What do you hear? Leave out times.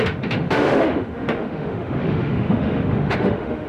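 Heavy small-arms gunfire.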